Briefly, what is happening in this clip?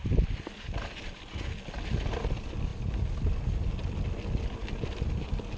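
Wind buffeting the microphone of a camera riding along on a bicycle.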